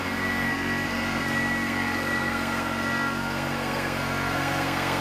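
Case IH compact tractor's diesel engine running steadily as the tractor drives, a faint even hum with a thin steady high whine above it.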